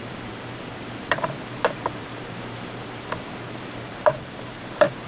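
The one-handle master controller lever of a TOMIX N-DU202-CL model-railway power unit clicking through its notches: a series of sharp clicks, the last three, near the end, the loudest.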